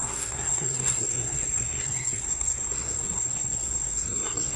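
Insects droning outdoors as one steady, unbroken high-pitched tone, over a low steady rumble.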